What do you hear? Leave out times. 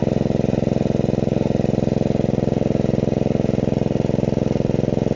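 Small engine-driven water pump running steadily, pumping water out through its blue hose.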